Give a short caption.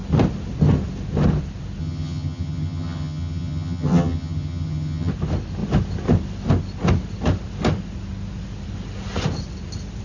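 A series of short dull thumps or knocks.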